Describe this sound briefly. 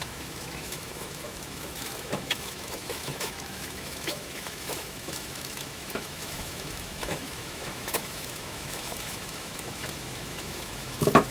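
People eating at a table: scattered small clicks and knocks of utensils, bones and dishes over a steady hiss.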